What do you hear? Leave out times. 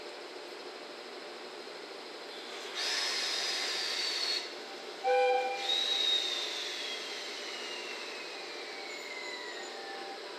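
EF66 electric locomotive and coupled HD300 hybrid shunter moving slowly along yard track: steady running noise.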